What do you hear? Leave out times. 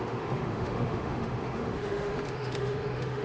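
Inside a car at highway speed: a steady drone of tyre and engine noise, with rain on the windshield and the wipers running.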